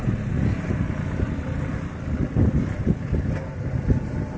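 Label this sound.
tractor engine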